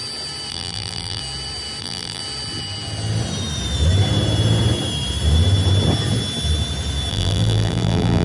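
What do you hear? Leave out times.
Heavy electric drill boring through a steel truck chassis rail: the motor whines steadily and the bit squeals in the metal.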